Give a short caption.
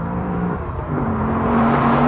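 Car engine running at high revs.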